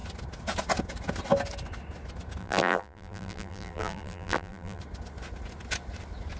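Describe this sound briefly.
Scattered knocks and clanks of a removed van front bumper and hand tools being handled on a concrete driveway.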